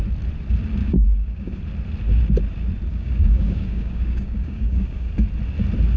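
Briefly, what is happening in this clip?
Sport-fishing boat at sea: a steady low rumble and hum with wind on the microphone, broken by a few sharp knocks.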